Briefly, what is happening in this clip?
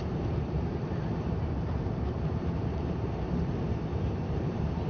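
Steady low rumble inside the cabin of an Airbus A350-900 moving along the ground, from its Rolls-Royce Trent XWB engines and rolling gear.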